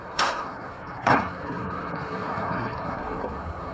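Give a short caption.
Wooden knocks and clunks as a golf cart engine is handled inside its wooden shipping crate.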